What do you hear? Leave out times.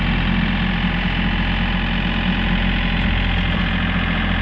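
John Deere compact tractor's three-cylinder diesel engine running steadily while its loader grapple carries a log.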